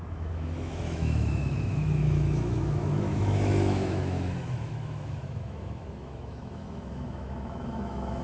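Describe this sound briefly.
Road traffic: motor vehicles passing, the engine noise swelling and fading several times.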